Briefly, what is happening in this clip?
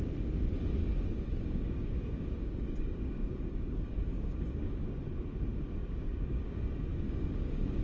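Wind noise from the airflow of paraglider flight buffeting a pole-mounted camera's microphone: a steady low rumble.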